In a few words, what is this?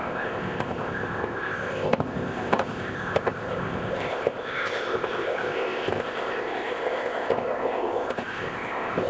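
skateboard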